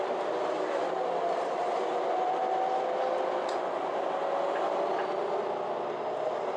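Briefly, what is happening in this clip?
MAN Lion's City G articulated city bus heard from inside while riding: a steady running drone with a couple of whining tones that drift slowly up and down as the engine speed changes.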